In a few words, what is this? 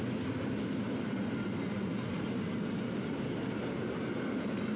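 freight train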